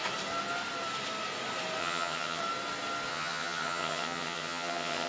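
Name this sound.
vacuum cleaner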